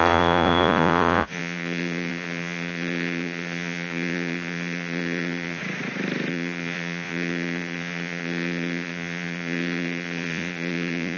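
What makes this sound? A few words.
cat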